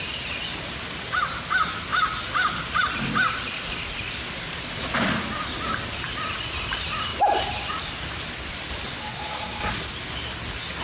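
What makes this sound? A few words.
puppy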